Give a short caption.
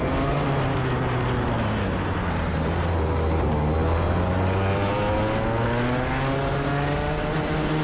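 125cc kart engine heard from the driver's seat, revving hard.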